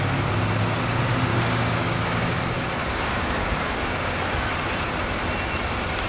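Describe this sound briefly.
Steady running noise of semi trucks and machinery at a container terminal.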